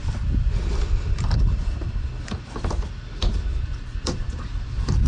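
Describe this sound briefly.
Microfiber towel rubbing and wiping over a boat's plastic helm console and switch panel.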